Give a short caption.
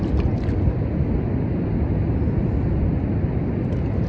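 Steady rumble of wind on the microphone and surf.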